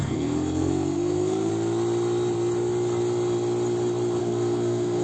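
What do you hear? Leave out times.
Quad bike's 200 cc engine running at steady revs while riding.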